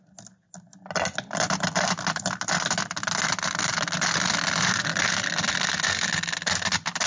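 Steel marbles rolling off a wooden feed ramp and clattering into a 3D-printed plastic marble divider: a dense, continuous rattle of ball-on-ball clicks that starts about half a second in and stops just before the end.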